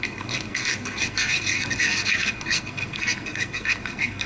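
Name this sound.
spoon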